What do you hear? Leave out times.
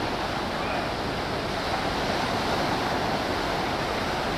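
Ocean surf breaking and washing up a sandy beach: a steady rushing hiss.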